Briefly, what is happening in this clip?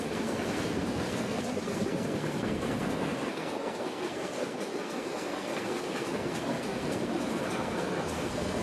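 A freight train's covered hoppers and tank cars rolling past at close range: a steady rumble of steel wheels on rail with a continuous rapid clickety-clack from the wheels.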